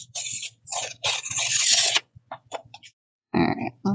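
Paper being handled, rustling and crinkling in short irregular bursts, with a longer burst about one and a half seconds in, over a faint low steady hum.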